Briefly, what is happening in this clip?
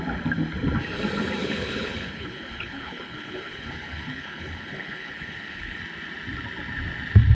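Underwater sound as heard by a scuba diver: a steady background hiss.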